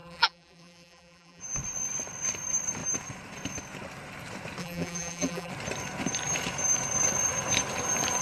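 A 4WD ute crawling slowly down a loose rocky track, its engine running low while the tyres crunch and knock over the stones, growing louder as it comes closer. A sharp click about half a second in, and a high steady squeal that comes and goes.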